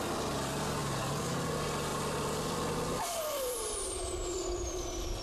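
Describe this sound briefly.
Tatra 6x6 trial truck's turbocharged diesel engine working hard under load, its revs rising and falling. A high turbo whistle climbs and sinks with them several times.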